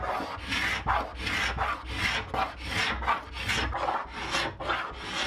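A hand scraper is pulled over wood in quick, repeated rasping strokes, about two to three a second, stripping off old varnish.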